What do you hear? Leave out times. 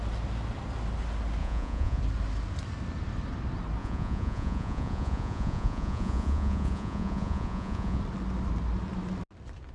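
Rain and wet-street ambience, an even hiss with traffic, and wind rumbling on the microphone.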